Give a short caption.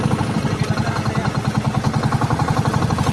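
Outrigger boat's engine running steadily under way, a fast even pulsing chug.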